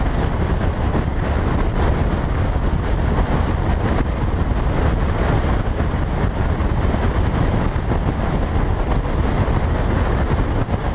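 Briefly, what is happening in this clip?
A car driving steadily at road speed, heard from a camera mounted outside on its bonnet: wind rushing over the microphone on top of road and engine noise, a steady deep rumble that never changes.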